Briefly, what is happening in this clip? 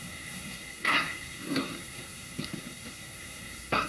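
Metal parts of a bench vise clanking and scraping as the movable jaw's steel slide tube is fitted into the vise body during reassembly: a string of separate sharp, ringing knocks.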